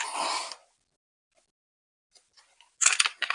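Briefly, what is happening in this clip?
Plastic Dyson vacuum attachment being handled.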